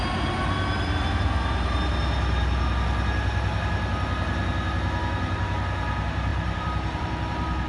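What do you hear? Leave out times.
Class 66 diesel locomotive pulling away from a standstill with a loaded freight train: a deep steady engine rumble.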